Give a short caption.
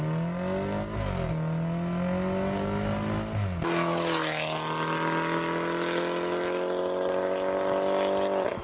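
BMW F30 330i's B48 turbocharged four-cylinder through an RES valved aftermarket exhaust, accelerating hard: the revs climb again and again, each climb cut off by a sharp drop in pitch at a gear change or lift-off.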